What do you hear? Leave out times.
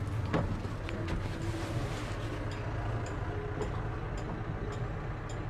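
Steady low engine hum, likely an idling engine.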